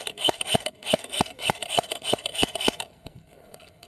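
Airsoft rifle firing a rapid string of single shots, about four to five a second, stopping about three seconds in.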